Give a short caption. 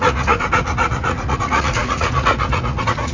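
A large dog panting with her mouth open, in quick, even breaths.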